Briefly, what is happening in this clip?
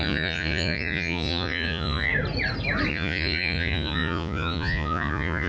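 Many white-rumped shamas (murai batu) singing at once in contest cages: a dense chorus of fast whistled phrases that rise and fall and overlap.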